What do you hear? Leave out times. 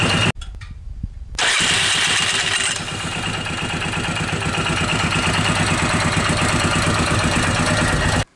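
Yamaha Grizzly ATV's single-cylinder four-stroke engine running steadily on its test run after a cylinder head rebuild.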